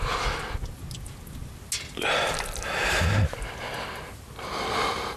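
A person breathing close to the microphone: three noisy breaths about two and a half seconds apart, the middle one ending in a short low hum. A few faint light clicks fall between them.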